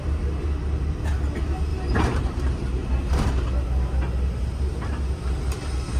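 Airport apron shuttle bus driving, heard from inside the cabin: a steady low engine and road rumble, with a couple of louder rattles a little over one and a half and three seconds in.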